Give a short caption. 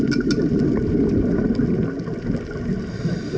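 A scuba diver breathing through a regulator underwater.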